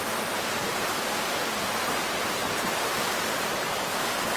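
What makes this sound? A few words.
swimmers splashing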